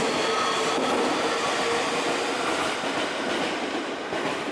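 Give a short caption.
Electric commuter train rolling along the platform, with its steel wheels squealing in thin steady tones over the running noise and a few clicks from the rail joints.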